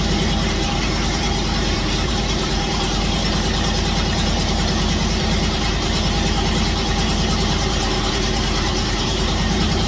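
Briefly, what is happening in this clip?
Car engine running on a newly installed 600 cfm carburetor, idling steadily.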